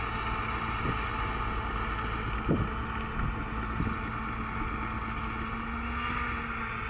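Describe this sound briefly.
Small Shantui crawler bulldozer's diesel engine running steadily under load as it pushes soil, with low rumble from its tracks.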